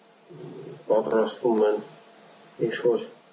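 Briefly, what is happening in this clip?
A man speaking in short phrases with pauses between them, heard over a video-call connection.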